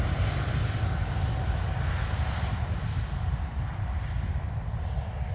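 Airbus A350's Rolls-Royce Trent XWB jet engines at takeoff thrust during the takeoff roll: a loud, steady jet roar with a deep rumble and a hiss, its upper part easing off near the end as the aircraft moves away.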